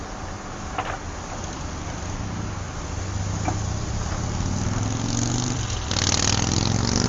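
A motor vehicle's engine on the street, growing louder and rising in pitch as it accelerates past, then cutting off abruptly near the end, over a steady low traffic rumble.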